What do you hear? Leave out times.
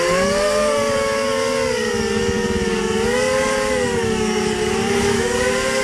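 FPV quadcopter's electric motors and propellers whining, heard close from the drone's own camera. Several close pitches drift up and down together as the throttle changes through the flight.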